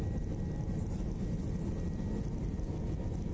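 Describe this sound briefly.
Airbus A320 takeoff roll heard from inside the cabin: the engines at takeoff power under a loud, steady rumble.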